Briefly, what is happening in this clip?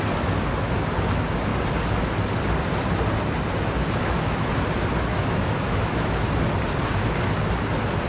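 Mountain stream rushing over rocks and small cascades, a steady full rushing of water.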